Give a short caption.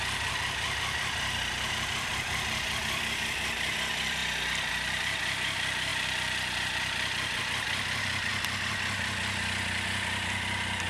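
Triumph Tiger 800 XRT's three-cylinder engine idling steadily, with no revs.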